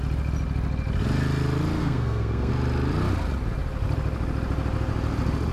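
Ducati Monster's V-twin engine running in slow traffic, the revs rising and falling twice in the first half, then holding steady, with wind rush on the on-bike microphone.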